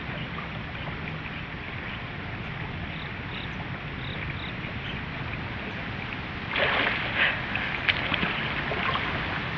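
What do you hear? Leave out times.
Steady rush of a river running with a strong current, with insects chirping faintly in short regular pulses.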